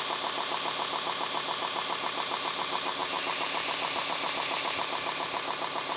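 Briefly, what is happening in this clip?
Belt grinder running with a 220-grit belt while a knife edge is sharpened: a steady motor hum with a regular pulse.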